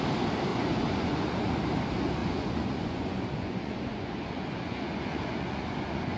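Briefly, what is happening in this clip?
Black Sea surf breaking and washing onto a boulder-lined shore.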